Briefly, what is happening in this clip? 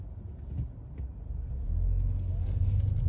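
A car driving, heard from inside the cabin: a steady low rumble of engine and road noise.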